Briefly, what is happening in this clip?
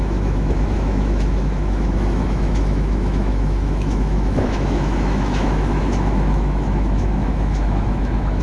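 A fishing boat's engine running steadily with a constant low drone.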